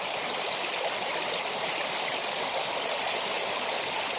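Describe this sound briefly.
Shallow creek running steadily over and around rocks: a continuous, even rush of water, swollen with winter meltwater.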